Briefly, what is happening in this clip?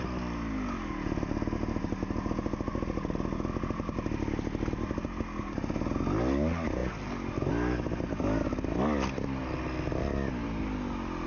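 GasGas trials motorcycle engine blipped in short rev bursts over a low idle while creeping over rocks.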